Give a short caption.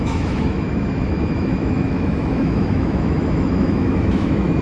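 New York City subway train running through an underground station.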